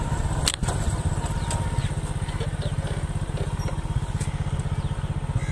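An engine idling steadily underneath, with one sharp snap a little under half a second in as the slingshot's rubber bands are released.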